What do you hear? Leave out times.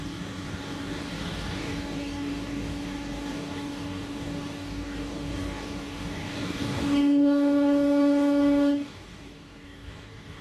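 Small 5-inch muffin-type exhaust fan running with a steady hum and airflow hiss.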